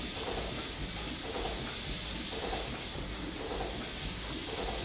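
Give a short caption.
1923 R. Wolf steam engine running steadily.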